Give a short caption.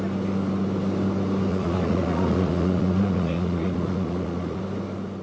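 Steady drone of an aircraft engine and propeller heard inside the cabin, a low hum with a rushing hiss over it. It swells slowly.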